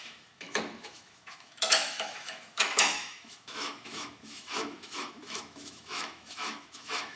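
Ratchet spanner working a nut down on a bolt through the steel mounting plate of an engine crane's arm mechanism. It makes repeated ratchet strokes: a few strong ones in the first three seconds, then quicker, lighter strokes about two a second.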